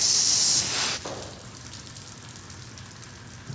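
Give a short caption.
Water spraying hard from a hand-held hose nozzle onto the metal side panels of a fire engine, a loud steady hiss.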